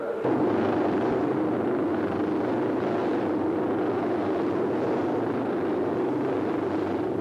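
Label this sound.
motorcycle engine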